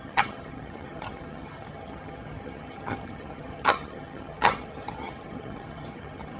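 Light clicks and taps of small clay-sculpting tools handled against a plastic work tray while working a slab of air-dry clay, five in all, the two loudest about four and five seconds in.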